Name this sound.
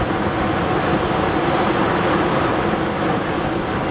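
jet engine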